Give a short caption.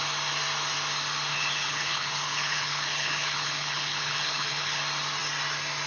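Hand-held hair dryer running steadily as hair is blow-dried over a round brush, a constant rush of air with a steady whine.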